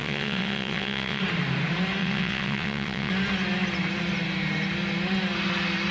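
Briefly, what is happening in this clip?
Highway traffic: a steady drone of passing vehicles, with engine notes drifting up and down in pitch.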